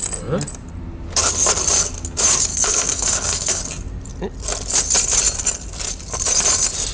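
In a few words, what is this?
coins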